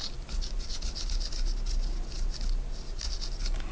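Purple watercolour pencil scratching across embossed watercolour paper in a run of short, quick, light strokes as a butterfly's wings are coloured.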